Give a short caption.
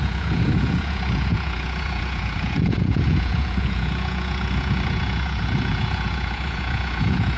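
JCB telehandler's diesel engine running, its speed rising and falling as the machine drives and lifts a round bale. Irregular low rumbles come and go over the engine note.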